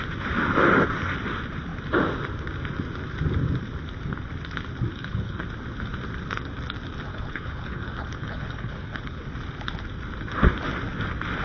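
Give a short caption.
Rushing, crackling noise of a fully involved camper fire under a fire-hose stream.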